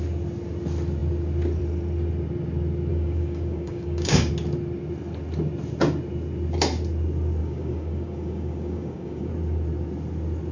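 A steady low hum with three short, sharp knocks between about three and a half and six and a half seconds in, the first and last the loudest.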